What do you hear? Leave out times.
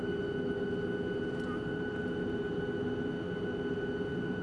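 Boeing 737-700's CFM56-7B jet engines heard inside the cabin over the wing at low taxi power: a steady drone and whine made of several held tones, not rising or falling.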